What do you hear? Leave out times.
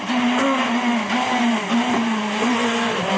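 Rally cars driven hard on a tarmac stage, one after another. Their engines rev high, rising and falling through the gears and easing off for the bends.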